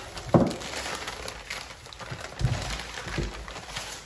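Brown kraft packing paper being pulled out of a shipping box and crumpled, rustling and crackling, with a few sharper, louder crackles, the loudest about half a second in.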